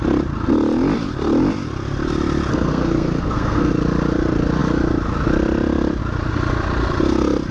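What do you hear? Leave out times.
KTM 350 EXC-F dirt bike's four-stroke single-cylinder engine riding single-track, revving up and down in repeated swells as the rider works the throttle, with the clatter and scrape of the bike over the rough trail.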